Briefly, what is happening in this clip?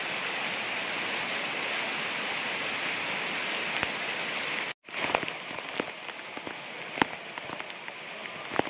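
Heavy rain falling in a steady hiss.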